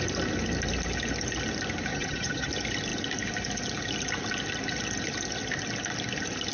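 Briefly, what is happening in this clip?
Aquarium water bubbling and trickling steadily, full of tiny pops from the air bubbles rising through the tank and bursting at the surface.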